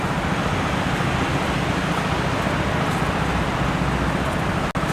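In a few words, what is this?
ambient noise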